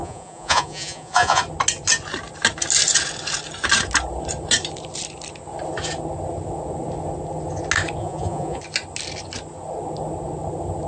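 Small hard plastic containers and lids clicking and clinking as they are handled and set down. A quick burst of sharp clicks and a short rattle comes in the first half, and a single louder click follows near the middle.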